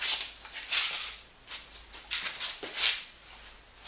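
Soft rustling and swishing of clothing and a rifle sling as an AR-style rifle is swung up and shouldered, several swishes in a row, with a faint knock about two and a half seconds in.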